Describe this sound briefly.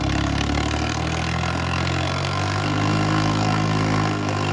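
Swaraj 744 XT tractor's diesel engine labouring as it pulls a trolley loaded with soil, its speed rising and falling several times.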